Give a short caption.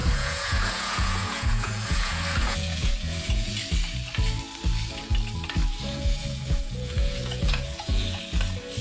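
Rehydrated black (shiitake) mushrooms with ginger and garlic sizzling in hot oil in a stainless steel pot, stirred and scraped with a metal spatula.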